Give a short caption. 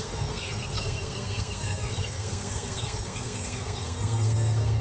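Insects chirring in short, high, broken trills over a low steady hum.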